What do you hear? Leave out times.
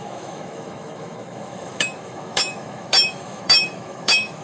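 Hand hammer striking hot steel rebar on a Doyle anvil.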